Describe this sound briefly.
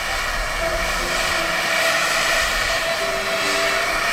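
Portable gas camp stove burner running with a steady hiss under a mess tin, with faint voices in the background.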